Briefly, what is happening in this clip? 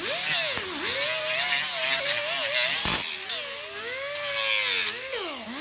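Pneumatic die grinder with a 3-inch Scotch-Brite pad running with a high whine and air hiss. Its pitch dips and recovers again and again as the pad is pressed onto the casting and eased off.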